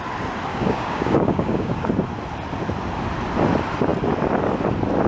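Road traffic: cars driving past on a busy highway, a steady rush of tyre and engine noise with irregular surges, with some wind on the microphone.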